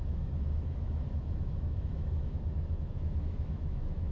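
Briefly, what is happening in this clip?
Volvo FH 460 truck's 13-litre six-cylinder diesel running steadily while driving: a constant deep, low drone with no changes.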